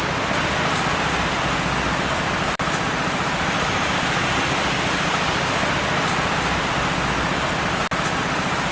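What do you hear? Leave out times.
Steady rushing noise from a nature ambience track.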